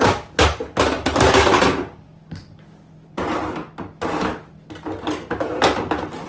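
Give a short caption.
Rubber-soled steel-toe safety boots stomping on and kicking a hard plastic toy across a tile floor. A long run of irregular sharp cracks, snaps and clatters as the plastic breaks apart.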